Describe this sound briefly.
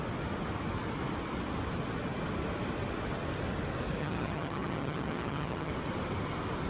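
A steady rushing noise.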